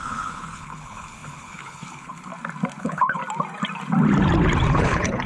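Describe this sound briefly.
A scuba diver breathing through a regulator underwater.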